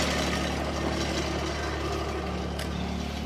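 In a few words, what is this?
tractor engine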